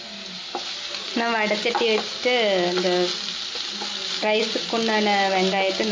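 Sliced onions sizzling as they fry in oil in a ceramic-coated pan, stirred with a wooden spatula. Two runs of loud pitched sounds, each sliding down in pitch, sound over the sizzle, the first about one and a half seconds in and the second near the end.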